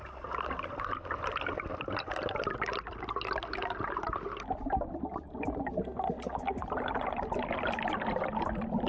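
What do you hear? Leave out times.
Gurgling, bubbling water noise heard through an underwater camera housing, with many small clicks over a steady low hum.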